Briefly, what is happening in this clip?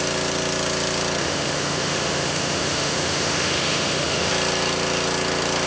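Pressure washer running steadily: a constant machine hum under the hiss of the water jet spraying a carpet.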